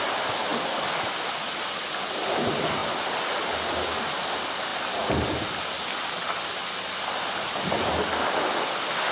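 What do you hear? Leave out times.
A polar bear splashes in pool water while it wrestles a plastic drum, with several short dull knocks of the drum.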